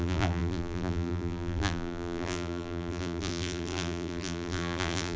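Kone MonoSpace machine-room-less traction lift car setting off upward: a steady hum, with a click about one and a half seconds in where the hum's pitch shifts, then scattered light clicks and rattles as the car travels.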